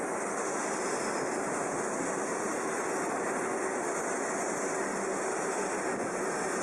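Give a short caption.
Metro train standing at a station platform, its equipment running with a steady loud hum and hiss.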